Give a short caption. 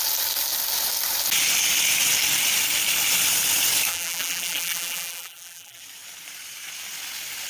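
Bone-in pork chops frying in hot fat in a stainless-steel pan, a steady sizzle.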